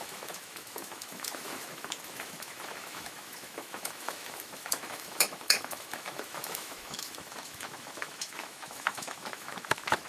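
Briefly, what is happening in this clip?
Steady rain falling.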